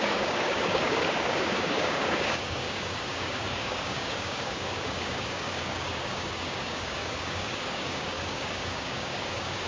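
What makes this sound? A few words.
running water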